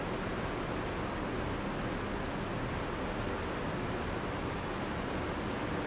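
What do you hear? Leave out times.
Steady, even hiss of room noise with no distinct events: the background of a quiet lecture room.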